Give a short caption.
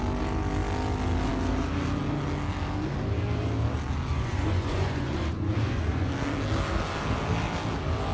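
Monster trucks' supercharged V8 engines revving hard in an arena, loud and continuous, the engine pitch rising and falling again and again.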